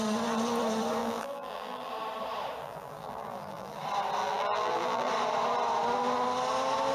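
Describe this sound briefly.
Turbocharged four-cylinder World Rally Car engines driven at full throttle on a gravel stage, the pitch climbing and dropping sharply with each gear change and lift.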